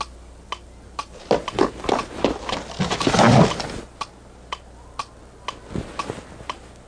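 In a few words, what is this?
ticking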